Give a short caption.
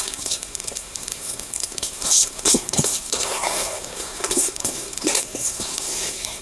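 A steel spatula scraping and clinking against a large metal cooking pot as boiled noodles are stirred and tossed into a fried egg and onion mixture.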